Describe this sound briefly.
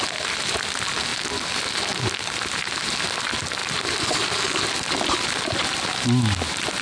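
Pork and kimchi fried rice sizzling steadily on a hot cauldron-lid griddle (sot-ttukkeong), a dense crackling hiss.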